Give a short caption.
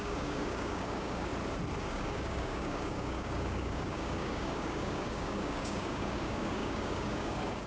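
Nissan Diesel U-RM bus's FE6 six-cylinder diesel engine running steadily.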